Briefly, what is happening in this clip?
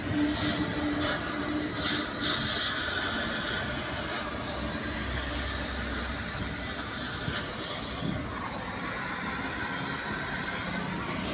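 Gas cutting torch hissing steadily as its flame burns through steel fittings on a truck chassis.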